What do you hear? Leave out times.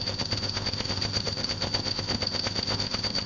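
Milling machine running a fly cutter across the aluminium deck of a Kawasaki X2 jet ski cylinder, taking a light cut to true the gasket surface: a steady machining sound with a constant high whine over a low hum and a fine, fast chatter.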